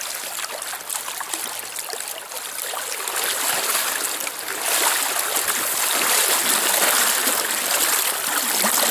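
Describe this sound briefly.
River water running steadily over a shallow riffle.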